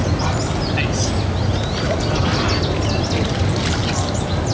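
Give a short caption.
Many small birds chirping and calling, short high chips scattered throughout, over a steady low rumble of background noise.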